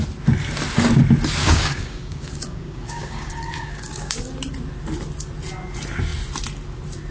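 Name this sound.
plastic wrap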